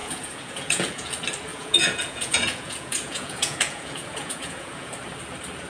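French toast frying in oil in a frying pan, a faint steady sizzle, with a metal spatula clinking and scraping against the pan several times.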